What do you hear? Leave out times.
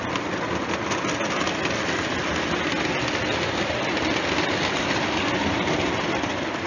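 O gauge model trains running round a layout, the wheels rumbling and clattering over the track.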